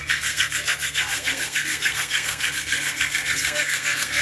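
Electric flopping-fish cat toy switching into motion, its motor-driven tail flapping in a quick, even rhythm of scratchy rubbing strokes, several a second, against the fabric it lies on.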